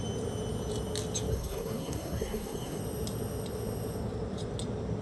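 A few small clicks as hands twist a battery's bare wire leads onto a small circuit board. Under them run a steady low hum and a thin high-pitched whine that stops about four seconds in.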